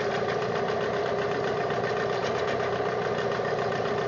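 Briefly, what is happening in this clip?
Yamaha 8 HP two-stroke outboard motor running at idle.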